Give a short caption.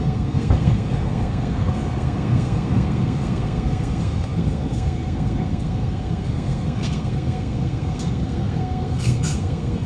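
Alstom Movia R151 metro train running between stations, heard from inside the carriage: a steady rumble from the running gear with a faint whine that slowly drifts lower in pitch.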